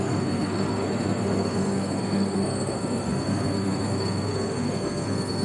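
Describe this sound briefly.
E926 East i Shinkansen inspection train departing.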